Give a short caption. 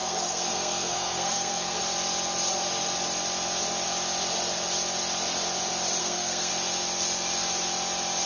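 Compressed-air gravity-feed paint spray gun hissing steadily as it sprays paint, over a steady machine hum.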